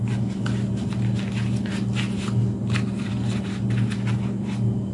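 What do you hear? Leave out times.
Paper shop towel rubbing and scrunching against a pistol frame in gloved hands: a run of short scraping rubs.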